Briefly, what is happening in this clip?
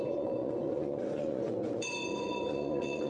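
A steady low drone.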